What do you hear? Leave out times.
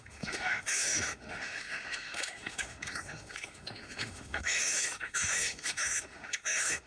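A person slurping spicy, sauce-coated noodles off chopsticks, with wet chewing between.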